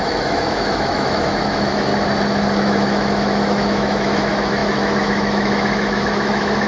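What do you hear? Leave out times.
Coupled Class 158 and Class 159 diesel multiple units pulling slowly out, their underfloor diesel engines running with a steady drone.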